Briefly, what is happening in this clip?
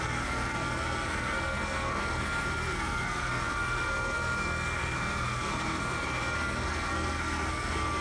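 A Takeuchi TR260 tandem roller's Deutz diesel engine runs steadily while the roller drives on gravel, with a steady high whine above the engine note.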